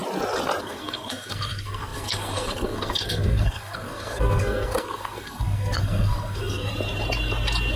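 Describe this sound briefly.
Two people chewing and biting as they eat rice, fish and chicken by hand, picked up close by the microphone, with many short sharp clicks throughout.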